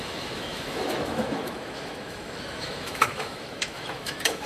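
Car assembly plant noise: a steady din of machinery, with several sharp clicks and knocks in the second half.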